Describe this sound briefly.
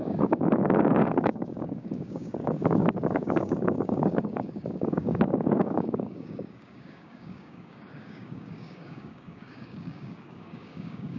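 Wind buffeting the microphone in gusts.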